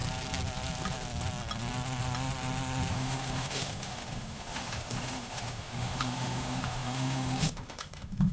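Flies buzzing, the drone wavering slightly in pitch, over a low hum that comes and goes. The buzzing cuts off abruptly near the end, leaving a few soft knocks.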